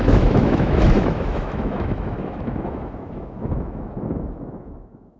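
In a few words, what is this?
sound effects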